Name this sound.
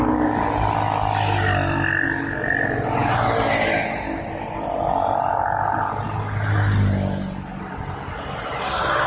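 car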